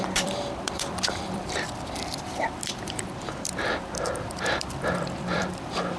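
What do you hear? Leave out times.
Walnut shell being cracked open with a carved wooden stick.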